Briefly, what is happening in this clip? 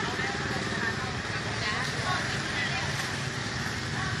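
Busy street-market ambience: a continuous mix of vendors' and shoppers' voices with motorcycles and scooters running past.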